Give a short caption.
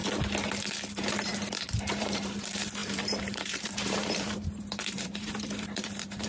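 Hands crushing and crumbling blocks of white gym chalk: a dense run of crunching and crumbling with sharp cracks as pieces snap off and powder is squeezed in the fist.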